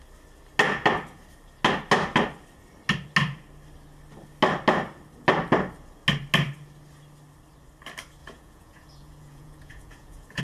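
Cloth-covered rubber mallet tapping the slotted beech-ply panels of a flat-pack beehive home: sharp knocks, about sixteen in all, mostly in quick pairs and threes with short pauses between.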